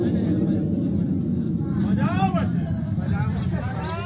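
A large DJ sound system playing loud and distorted through stacked speaker cabinets: a dense, steady low rumble, with a voice-like sound that glides up and then down in pitch about halfway through.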